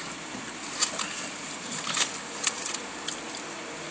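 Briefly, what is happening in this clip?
Paper food wrapper crinkling and crackling in short, scattered bursts as pieces of fried chicken are handled, over a steady background noise.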